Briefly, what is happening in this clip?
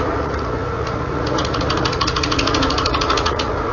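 Typing on a computer keyboard: a fast, uneven run of light key clicks, over a faint steady electrical hum.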